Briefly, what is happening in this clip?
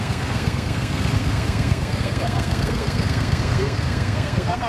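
Many motorcycle engines running together in a large stopped group, at a steady loud level, with people talking among them.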